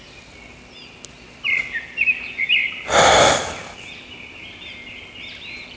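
A man's single breathy sigh about three seconds in, over faint bird chirping in the background.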